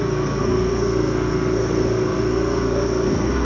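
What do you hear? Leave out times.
A steady mechanical hum with a low rumble underneath: a motor running continuously in the background.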